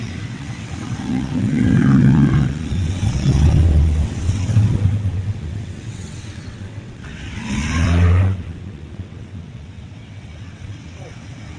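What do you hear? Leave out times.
A column of heavy cruiser motorcycles riding past one after another at low speed, their engines rumbling, swelling five or so times as individual bikes pass close.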